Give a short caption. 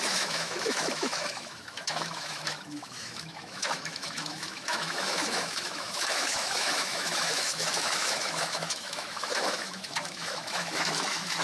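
A Rottweiler pawing at the water in a shallow metal tub, splashing and churning it over and over.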